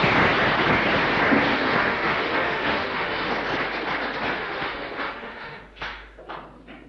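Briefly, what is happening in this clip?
Audience applauding after a lecture.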